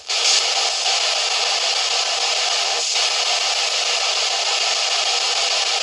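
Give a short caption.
S-Box spirit box, a pocket radio sweeping through FM stations, giving a steady hiss of radio static.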